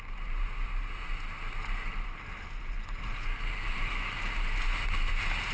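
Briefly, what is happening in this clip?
Wind rushing over a helmet camera's microphone, with the rumble and rattle of a Santa Cruz Nomad mountain bike rolling fast down a dirt trail.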